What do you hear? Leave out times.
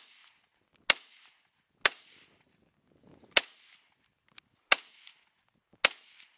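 Yugoslav SKS semi-automatic rifle fired in a rapid string.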